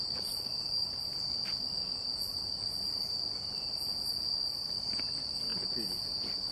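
Night insect chorus of crickets calling in one steady, high-pitched, unbroken drone.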